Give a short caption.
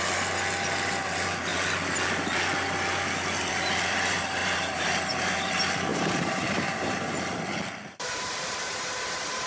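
A tracked vehicle's engine running loudly as it drives through dirt.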